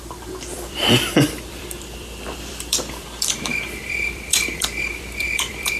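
Two people drinking sangria from glass bottles: two short, loud swallows a little over half a second in, then a few light clicks as the bottles are handled. From about halfway a faint, high, evenly pulsing chirp runs underneath.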